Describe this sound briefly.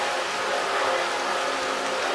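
A wooden spatula stirs a simmering tomato-onion masala in oil in an aluminium pot, making a steady wet sizzling and sloshing.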